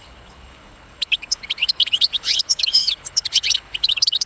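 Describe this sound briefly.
Wild-caught European goldfinch singing.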